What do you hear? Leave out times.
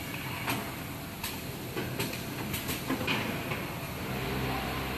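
Automatic PPR pipe packing machine running.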